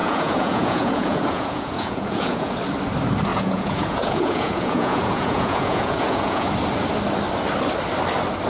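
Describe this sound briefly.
Steady wash of choppy sea water with wind buffeting the microphone, broken by a few short splashes or knocks.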